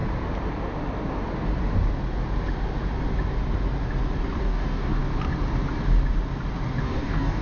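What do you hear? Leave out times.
Cabin noise of a 2022 Hyundai Tucson with a 1.6-litre engine on the move: a steady low rumble of engine and tyres on the road, heard from inside the car.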